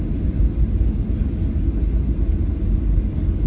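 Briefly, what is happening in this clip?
Steady low rumble inside the cabin of a Boeing 737-700 as it taxis, its engines at idle.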